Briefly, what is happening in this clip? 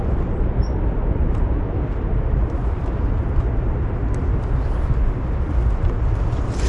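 Wind buffeting the microphone: a steady, choppy rumble, heaviest in the low end, with a few faint ticks.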